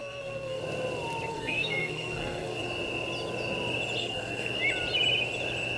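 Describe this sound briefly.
Ambient soundscape fading in: a steady high whistling tone over a low hum.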